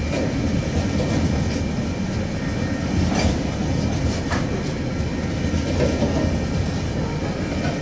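Coal hopper wagons of a freight train rolling past close by: a steady rumble of steel wheels on rail, with sharp clicks over rail joints a few times.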